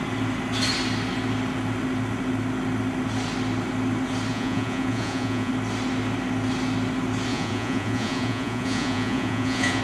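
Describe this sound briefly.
Wheeled excavator's diesel engine running steadily with a low, regular throb.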